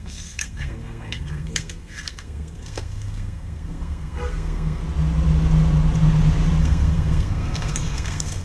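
Light clicks and rustles from hands handling a small plastic action camera and its paper manual. Then a road vehicle passing by: a low rumble that swells, is loudest around five to six seconds in, and fades.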